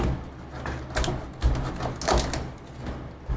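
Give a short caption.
Cardboard trading-card box being handled and opened by hand.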